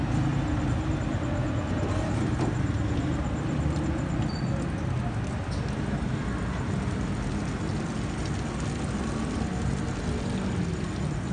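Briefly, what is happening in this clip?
Steady low rumble of street traffic.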